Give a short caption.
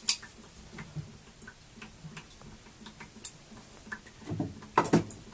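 Small clicks, taps and scrapes of hand tools and wires being worked at a well pressure switch's terminals, with a few louder metal clatters.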